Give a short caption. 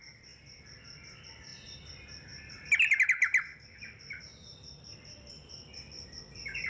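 Yellow-vented bulbul (trucuk) singing.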